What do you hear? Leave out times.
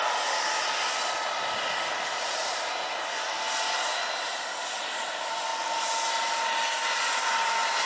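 Giant scale Gazelle model helicopter in flight: its Jakadofsky Pro 6000 model gas turbine gives a steady high whine over the rush of the rotors.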